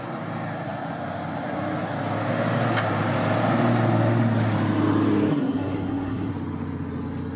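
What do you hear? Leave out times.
An off-road 4x4 engine, a Jeep Cherokee XJ, revving under load as it climbs a muddy trail, its pitch rising and falling with throttle.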